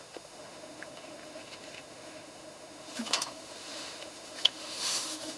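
Nitrile-gloved hands handling and turning a plastic quart oil bottle: soft plastic rubbing and small clicks, with a sharper click about four seconds in and a brief rustle just after, over a faint steady hum.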